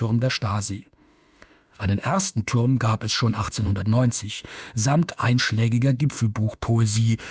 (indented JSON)
{
  "title": "auf dem heldrastein",
  "date": "2009-08-16 22:18:00",
  "description": "Produktion: Deutschlandradio Kultur/Norddeutscher Rundfunk 2009",
  "latitude": "51.11",
  "longitude": "10.19",
  "altitude": "501",
  "timezone": "Europe/Berlin"
}